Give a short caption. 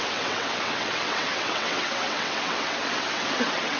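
Steady rushing and bubbling of aquarium water: air stones sending up columns of bubbles and the filtered water surface churning in the fish tanks.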